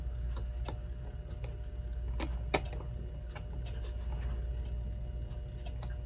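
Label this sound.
clock parts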